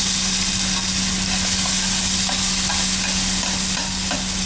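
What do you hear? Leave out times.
Tomato wedges frying in hot oil in a stainless steel pot.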